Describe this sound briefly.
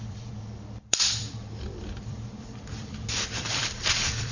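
Tools of a Victorinox Tinker Swiss Army knife, freshly oiled, snapping open and shut against their backsprings.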